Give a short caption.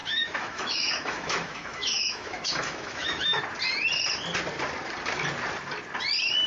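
Many caged finches and canaries chirping over one another, with short call notes sliding in pitch, along with wings fluttering and birds rustling in their cages.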